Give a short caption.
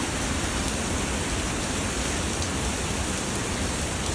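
Hurricane rain and wind: a steady, unbroken rushing noise of heavy rain with a deep rumble beneath it.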